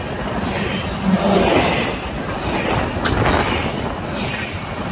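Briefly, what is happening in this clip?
CSX double-stack intermodal freight train's container well cars rolling past at close range: a steady rumble of the cars with repeated clicks of the wheels over the rail joints.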